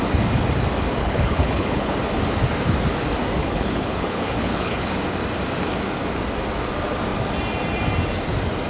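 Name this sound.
jet engine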